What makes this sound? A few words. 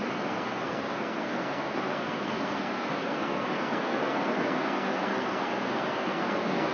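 background noise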